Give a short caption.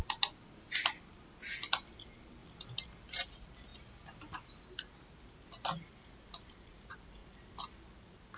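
Computer mouse clicks and keyboard keystrokes, sparse and irregular.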